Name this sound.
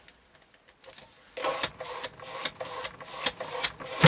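knife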